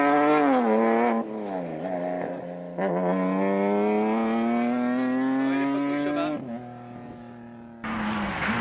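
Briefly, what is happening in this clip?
Rally car engines at full throttle, revving hard and dropping again and again through gear changes and lift-offs as the cars brake and accelerate through the corners.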